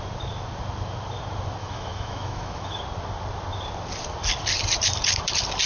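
Trail-camera audio of woods: a low steady hiss with faint high chirps about twice a second. About three and a half seconds in comes a quick run of sharp crunching rustles in dry leaves, about nine strokes, which cut off abruptly as the recording ends.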